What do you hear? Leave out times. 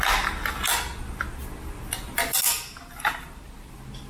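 Small plastic clicks and knocks from handling a 1982 Coca-Cola vending-machine-shaped AM/FM radio as its plastic battery cover is unclipped and taken off.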